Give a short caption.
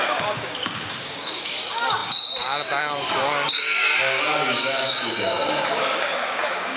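Voices of the crowd and players echoing in a high school gym during live basketball play, with the ball being dribbled on the hardwood floor.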